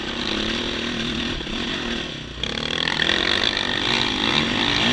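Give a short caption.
Yamaha dirt bike engine running under load on a rocky trail, the revs rising and falling as the rider works the throttle. The bike rattles over the stones.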